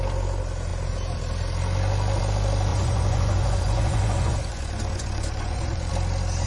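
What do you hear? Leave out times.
JCB backhoe loader's diesel engine running under load, its pitch and level rising and falling as the front loader bucket digs in and tips soil, with a few brief knocks.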